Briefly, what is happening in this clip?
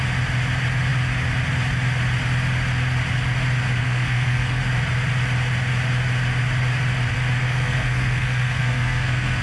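Cessna Hawk XP's six-cylinder Continental engine and propeller droning steadily in flight, holding one even pitch and level throughout.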